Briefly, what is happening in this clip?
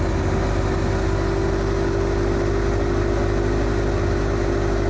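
Tractor-driven chickpea (gram) thresher running under load as chickpea plants are fed into it, together with the tractor engine driving it: a loud, steady machine hum that stays even throughout.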